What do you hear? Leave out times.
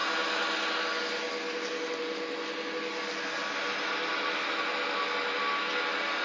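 Crane engine running with a steady drone and a faint constant whine over it.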